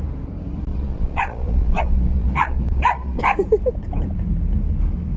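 A small dachshund barking sharply in a quick run of about five barks, roughly two a second, with a few short yelps after them and one more bark near the end.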